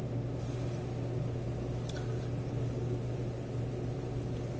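Steady low background hum of the room, with a faint click about two seconds in.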